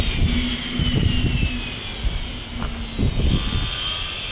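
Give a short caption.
Small model turbojet engine of an RC truck spooling down after shutdown.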